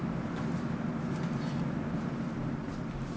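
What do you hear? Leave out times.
Steady low machine hum of a commercial kitchen.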